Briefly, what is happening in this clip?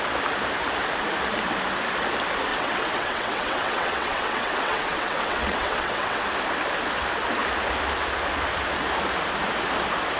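Shallow rocky stream flowing: a steady, even rush of water.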